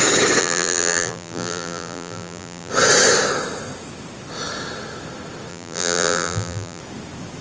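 A person breathing close to the microphone. There are three strong breaths about three seconds apart, the first the loudest, each fading over about a second and followed by a fainter breath.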